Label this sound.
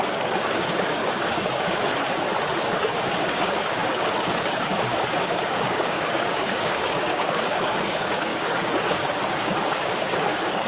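stream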